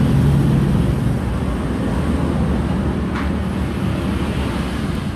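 Steady low mechanical hum under a rushing hiss, with a faint click about three seconds in.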